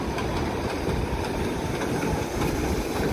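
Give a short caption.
An R62A subway train pulling into an elevated station: a steady rumble with wheels clacking over the rail joints, growing loudest as the cars pass close by and easing as the train slows to a stop.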